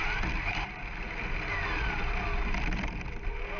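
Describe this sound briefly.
Onboard sound of a brushless 1/10 scale RC short course truck driving over gravel: a motor whine that glides up and down in pitch as it speeds up and slows, over a rumble of tyres and wind.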